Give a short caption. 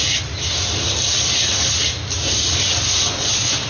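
Crumbly mix of oats, gram flour and curd being stirred and rubbed together by hand in a steel bowl: a dry, scratchy rubbing that comes in uneven strokes.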